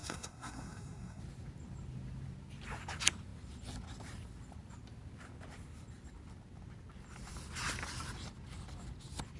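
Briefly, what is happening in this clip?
Glossy pages of an album's photo book being turned by hand: quiet, occasional paper swishes and small taps of fingers on the pages.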